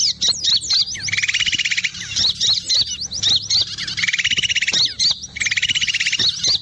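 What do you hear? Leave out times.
Bird-luring recording (suara pikat) of many small songbirds calling at once: a constant dense chatter of high chirps and rapid trills.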